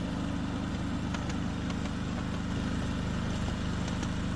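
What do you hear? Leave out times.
Engine of a 7¼-inch gauge ride-on diesel-outline locomotive running at a steady speed as it hauls the train along the track, a constant low drone that grows slightly louder.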